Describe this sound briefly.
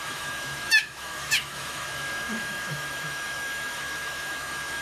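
Hair dryer blowing steadily with a faint high whine, drying a fluffy white puppy's fur.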